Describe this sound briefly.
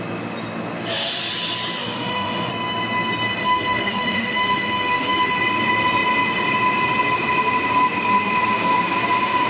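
Queensland Rail electric multiple-unit train pulling out along the platform.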